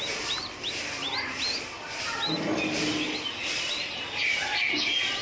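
A small black downy chick peeping: a series of short, high, rising cheeps, about two a second, with a louder flurry of calls near the end.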